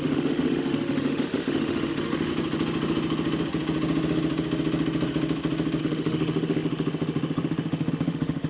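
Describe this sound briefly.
2001 Yamaha YZ426F's 426 cc four-stroke single-cylinder engine idling steadily while it warms up after a cold start.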